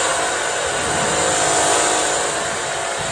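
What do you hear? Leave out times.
Bissell CrossWave wet-dry floor cleaner running, vacuuming and washing a hard floor at once.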